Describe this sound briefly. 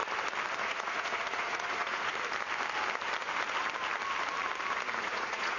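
Sustained applause from a large audience.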